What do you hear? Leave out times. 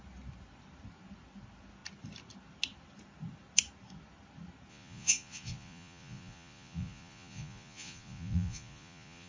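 Utility knife blade cutting and shaving a bar of translucent soap.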